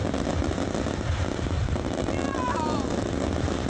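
Fireworks going off: dense crackling and popping, many rapid small bangs over a steady low rumble.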